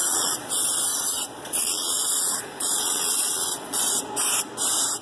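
Aerosol spray lubricant hissing from the can in a series of short bursts, a quarter second to a second each, with brief breaks between.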